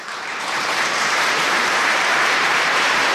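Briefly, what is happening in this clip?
Audience applauding.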